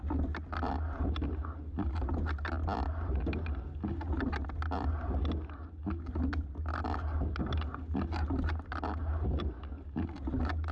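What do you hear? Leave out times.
A single scull rowed at race pace: the oars clack in their oarlocks at each stroke, and water rushes along the hull.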